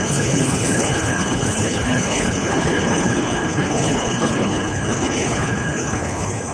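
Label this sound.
noise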